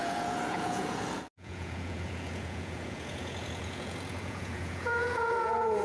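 Heavy traffic, then a bus engine idling with a steady low hum. About four and a half seconds in, a bus horn sounds several tones together, holds briefly, then slides down in pitch.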